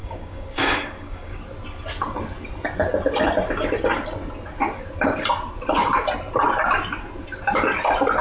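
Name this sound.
drinking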